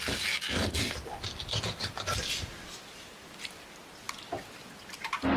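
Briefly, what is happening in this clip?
Wet, irregular rubbing and soft clicks of raw fish flesh being handled and cut.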